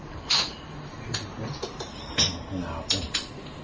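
Mahjong tiles clacking as players handle and set them down on the table: five or six sharp clicks at uneven spacing, the loudest about half a second in.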